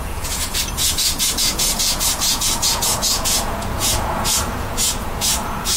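Emery cloth rubbing on an anodized steering shaft as the shaft is turned by hand, sanding off its gold anodized coating. Faint, even rasping strokes, about four or five a second.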